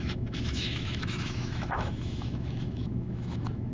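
A hardcover picture book's paper page being turned by hand: a soft rustling swish with one sharp papery snap just before the middle, then a few light handling ticks.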